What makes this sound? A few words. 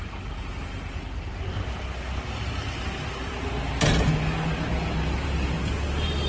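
backhoe engine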